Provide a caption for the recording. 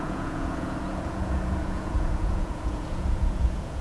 Soundscapes > Urban
Subject : Recording the bells in Quemigny 21220 from right next the down hall. Date YMD : 2025 September 09 at 14h Location : Quemigny 21220 Bourgogne-Franche-Comte Côte-d'Or France Hardware : Sennheiser MKE600 with foam windcover and a Tascam FR-AV2 Weather : Processing : Trimmed and normalised in Audacity. Notes : The bells ring on the hour, and half hour.